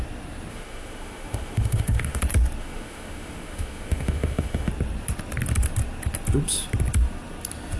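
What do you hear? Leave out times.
Typing on a computer keyboard.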